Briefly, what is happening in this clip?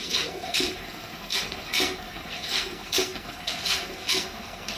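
Thick gravy simmering in an uncovered frying pan.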